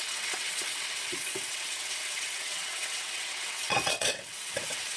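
Broccoli, carrots and peppers sizzling steadily in a frying pan, with a brief clatter a little before four seconds in.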